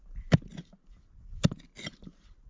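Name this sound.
knocking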